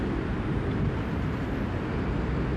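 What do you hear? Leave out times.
A DB Regio diesel railcar approaching slowly from a distance, heard as a steady low rumble.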